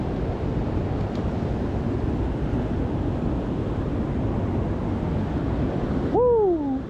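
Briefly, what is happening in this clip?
Steady rush of a mountain creek running over rocks.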